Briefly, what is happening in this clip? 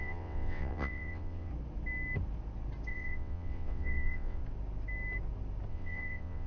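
Nissan Expert station wagon heard from inside the cabin driving a rutted dirt track: engine running under a low rumble, with the body knocking and rattling over the ruts.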